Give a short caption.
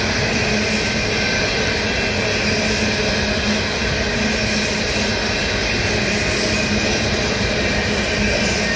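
Coal hopper cars rolling past, their steel wheels running on the rails in a steady, unbroken rolling noise, with a faint steady whine over it.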